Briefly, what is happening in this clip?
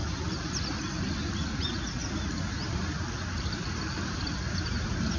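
Outdoor riverside background.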